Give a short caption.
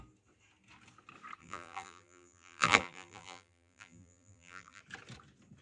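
Small clicks and rattles of plastic wiring-harness connectors and cables being handled and plugged in behind a car's radio.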